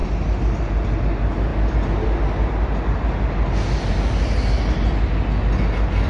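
Freight train of open-top hopper cars rolling very slowly past, a steady rumble of wheels and cars, with wind buffeting the microphone.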